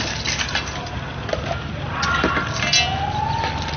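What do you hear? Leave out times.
Scattered light clinks and taps of spoons against plastic cups and a metal bowl.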